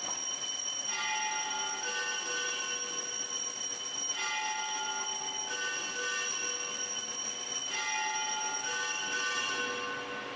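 Altar bells ringing at the elevation of the chalice: a cluster of high, sustained metallic tones, rung again several times and dying away near the end.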